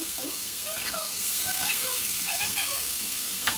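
Chopped tomatoes, onions and peppers sizzling in a hot nonstick grill pan, a steady hiss that brightens a little after the first second or so. A few short, high, wavering calls sound over it.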